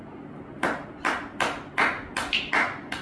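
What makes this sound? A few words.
clapping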